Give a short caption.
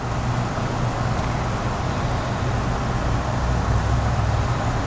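A steady low hum and rumble of background noise that grows slowly louder.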